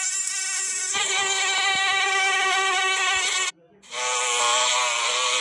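Recorded mosquito wing whine from an animal-sounds app: a steady, high buzz with many overtones that breaks off a little before three and a half seconds in. After a short gap, a recorded bee's wing buzz starts and holds steady.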